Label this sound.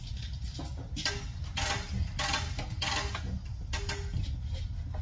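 tool handling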